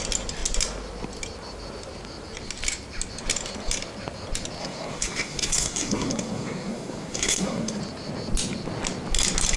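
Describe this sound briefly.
A rock climber moving on a limestone face.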